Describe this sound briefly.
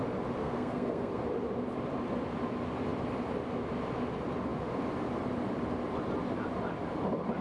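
Kintetsu Minami-Osaka Line train running, heard from inside the passenger car: a steady rumble of wheels on rail with a faint steady hum and a few light clicks.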